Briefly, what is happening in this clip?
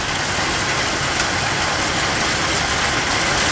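Hail pelting down hard on corrugated metal roofs and trees: a dense, continuous clatter of countless small impacts.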